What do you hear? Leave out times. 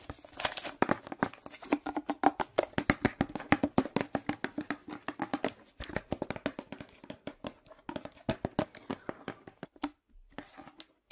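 Close-miked crinkling and crackling from something being handled, dense rapid crackles.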